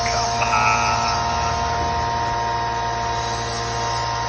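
Truck-mounted hydraulic Penz Z-fold log-loader crane working, its engine-driven hydraulic pump giving a steady hum with a whine. A faint higher squeal comes about a second in.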